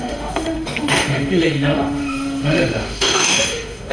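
A metal table knife scraping and clinking as it cuts pizza on a wooden serving board, among plates and cutlery. The louder strokes come about a second in and again near the end.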